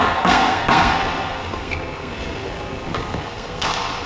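Badminton rackets striking the shuttlecock in a fast doubles rally: a few sharp hits in the first second, a lull, then another hit near the end, over the steady hum of an indoor arena.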